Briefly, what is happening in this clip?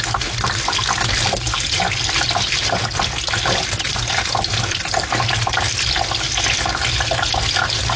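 Water running and splashing inside a washing machine drum, heard from inside the drum. A steady low hum runs under it.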